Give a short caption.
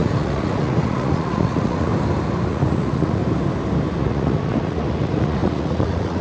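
Motorbike riding through city traffic: a steady rush of wind, engine and road noise.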